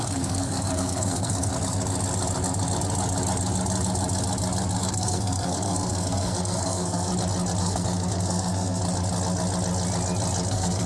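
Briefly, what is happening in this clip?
428 cubic-inch Pontiac V8 with a four-barrel carburettor in a 1967 Pontiac GTO, idling steadily through dual exhaust with chrome tips, a deep even note with no revving.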